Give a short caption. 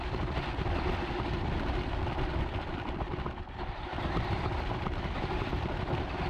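Radio-controlled scale UTV running over dirt and grass, heard from on board. Its motor and gears give a steady whine over rough running noise, easing off briefly a few times.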